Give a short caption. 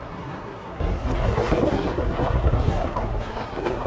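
Silty Paria River running high with spring snowmelt, a steady rushing of water.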